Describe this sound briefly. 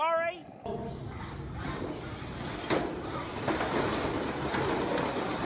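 RC car motors revving and whining past, their pitch rising and falling in several short bursts.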